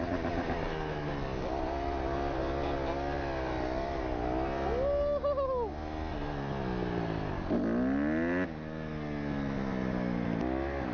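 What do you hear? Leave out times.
Honda dirt bike's single-cylinder four-stroke engine being ridden.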